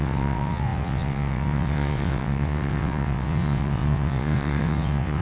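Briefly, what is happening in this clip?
Outdoor background: a steady low rumble with a few faint, short bird chirps now and then.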